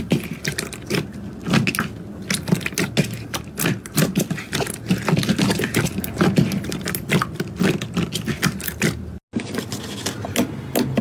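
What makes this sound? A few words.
slime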